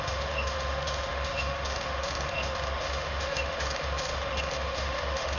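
Produced intro sound bed under the title card: a steady hum with a fast low pulse and a faint high tick about once a second. It starts just after a short silence and stops right before the interview begins.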